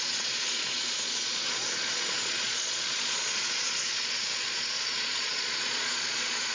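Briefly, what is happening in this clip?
Deutz diesel tractor engine at full throttle, revved to about 2700 rpm, pulling a weighted sled down a tractor-pulling track.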